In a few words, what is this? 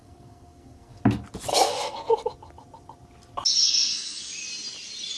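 kitten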